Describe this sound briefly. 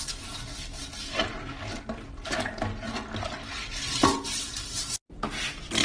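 Toilet cleaning: a toilet brush scrubbing the bowl and a trigger spray bottle squirting cleaner, in short cut-together clips of rubbing and spraying strokes.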